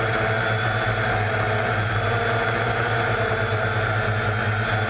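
DJI Phantom quadcopter's motors and propellers running in flight, picked up by the camera mounted on the drone: a steady hum with several constant tones, at an even level throughout.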